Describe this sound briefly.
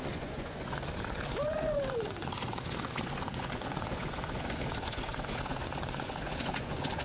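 Sportfishing boat's engine running steadily under way.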